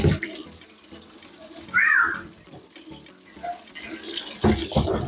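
Tap water running into a sink while dishes and pots are washed, with clattering knocks near the start and again toward the end, and a brief high squeak about one and a half seconds in.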